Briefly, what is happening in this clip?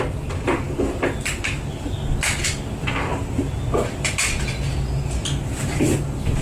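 Irregular light clicks and knocks of small objects being handled by hand, a few of them sharper, over a steady low hum.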